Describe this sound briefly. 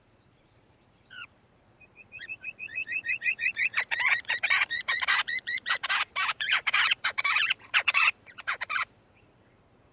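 A Lahori bird calling: a few short chirps.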